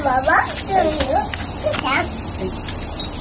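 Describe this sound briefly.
Cicadas buzzing in a steady, unbroken high-pitched chorus.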